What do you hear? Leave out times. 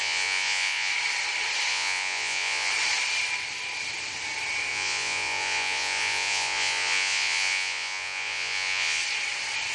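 The Ilyushin Il-76TD's four D-30KP turbofan engines run with a steady whine over a jet rush.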